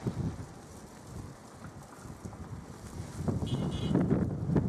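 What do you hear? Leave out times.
Strong, gusty wind buffeting the microphone.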